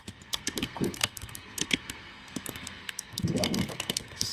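Computer keyboard being typed on: quick, irregular key clicks as a line of text is entered. A brief low sound about three-quarters of the way in, then a short hiss.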